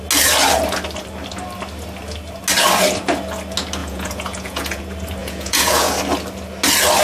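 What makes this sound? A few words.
stirring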